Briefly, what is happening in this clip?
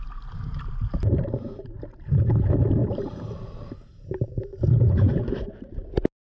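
Scuba diver breathing underwater through a regulator.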